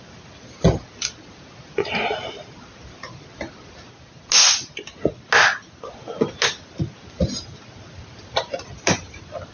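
Snap-fit clips of a Dell G15 5515 laptop's bottom cover clicking loose as a plastic pry tool works along the seam. The sharp clicks and snaps are irregular, the loudest two about four and five seconds in.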